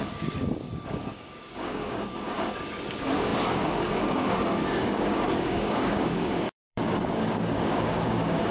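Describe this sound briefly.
Electric mountain railway train running, heard from on board: a steady rumble and motor hum.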